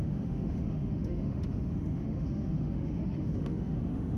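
Steady low rumble inside an airliner cabin on final approach, from the jet engines and the airflow over the airframe with flaps extended. A few faint ticks of cabin rattle sound over it.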